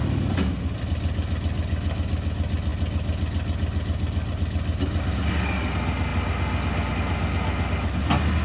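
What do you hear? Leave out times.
1987 GMC C7D042's gas V8 running steadily while its PTO-driven hydraulic pump raises the dump bed.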